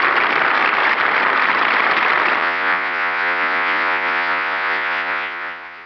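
Audience applauding, a dense even clapping that fades out near the end.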